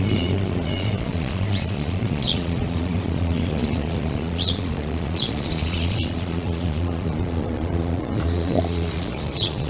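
Songbirds chirping faintly in the background: a quick run of short notes at the start, then a few single chirps spaced a second or more apart, over a steady low hum.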